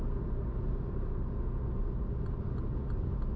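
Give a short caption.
2015 MINI One 1.2 hatchback, a three-cylinder turbo petrol, driving at motorway speed: a steady engine drone under a constant rumble of tyre and road noise, with no change in revs.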